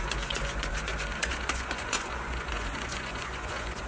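Gloved hand kneading and pressing a wet minced-meat mixture in a plate: a quick run of sticky, smacking clicks, about four a second, that thin out about two seconds in.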